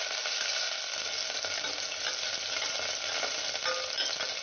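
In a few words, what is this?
frying food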